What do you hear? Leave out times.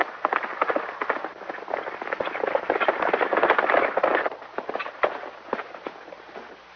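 Horses galloping: the rapid clatter of hoofbeats comes in three passes that swell and fade.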